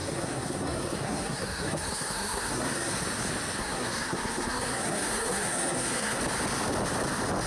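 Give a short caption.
Steady rushing noise of a vehicle driving along a road, tyre and engine noise mixed with wind over the phone's microphone.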